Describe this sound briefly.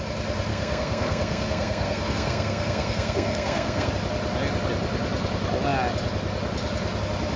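Stainless-steel honey filling machine running steadily on automatic, with a fast, even pulsing hum.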